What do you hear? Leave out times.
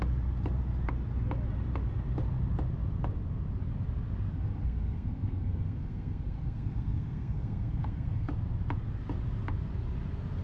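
Meat cleaver chopping roast pork on a thick wooden chopping block: irregular sharp knocks, over a steady low rumble of passing street traffic.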